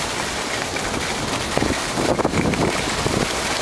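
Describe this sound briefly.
Skis hissing and scraping over packed, tracked snow on a downhill run, with wind rushing over the microphone; the scrape swells and fades in places.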